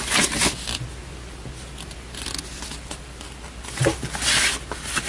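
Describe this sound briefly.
Paper pages of a small printed booklet turned and flipped by hand, in three short bouts.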